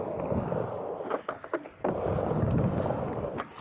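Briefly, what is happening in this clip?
Skateboard wheels rolling fast up and down a vert ramp in three long surges, with about five sharp clacks of the board and trucks striking the coping and deck on rock to fakie, board slide and landings.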